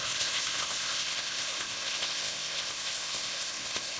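Chicken pieces and ginger-garlic paste frying in hot oil in a pot, a steady sizzle.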